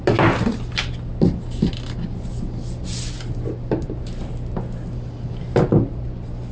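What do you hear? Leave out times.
White cardstock being folded by hand along its score lines on a cutting mat: scattered short paper crackles, taps and handling noises.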